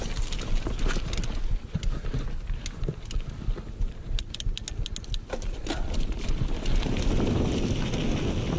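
Mountain bike descending dirt singletrack at speed: tyres rumbling over the trail and wind rushing on the microphone, with many sharp rattling clicks from the bike over rough ground, most tightly packed about four to five and a half seconds in. The wind rush grows steadier near the end.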